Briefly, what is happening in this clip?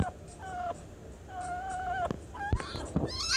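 Fennec fox whining in a string of short, wavering calls, many sliding down in pitch: his sounds of frustration and annoyance. A few sharp clicks fall among the calls.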